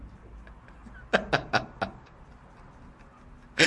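A man laughing: three short breathy chuckles about a third of the way in, then a louder burst of laughter near the end.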